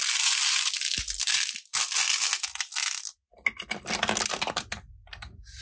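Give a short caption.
Hollow plastic toy balls and capsule eggs clattering and knocking together as a hand rummages through them. The sound comes in dense runs of rapid clicks.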